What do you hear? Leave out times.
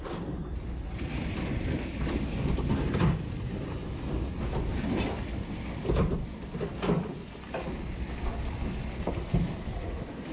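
Fire hose spraying water onto charred wooden garden sheds, a steady rush of water with scattered knocks and clatter. The firefighters are dousing the burnt remains to cool them after the fire.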